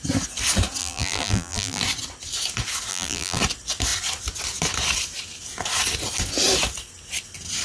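Stack of 1989 Upper Deck baseball cards being leafed through by hand, the glossy cards sliding and flicking against each other in short, irregular scrapes. Faint.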